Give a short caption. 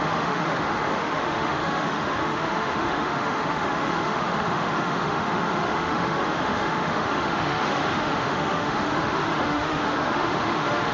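Steady jet aircraft whine and rumble.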